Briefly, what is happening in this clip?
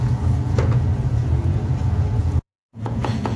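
A pan of rigatoni in cream sauce sizzling on the stove over a steady low hum.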